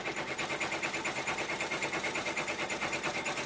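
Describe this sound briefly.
Ricoma embroidery machine stitching at speed, a dense, fast run of needle strokes tacking down chunky chenille yarn.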